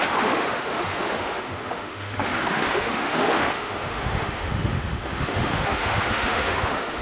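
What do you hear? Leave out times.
Small sea waves breaking on a pebble beach and around shoreline rocks.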